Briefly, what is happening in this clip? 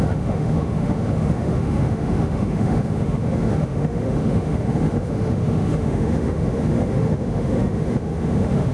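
Cabin noise of an Airbus A320 in its climb after takeoff: a loud, steady, deep drone from its CFM56-5A3 turbofan engines and the airflow past the fuselage. A faint steady whine sits above it throughout.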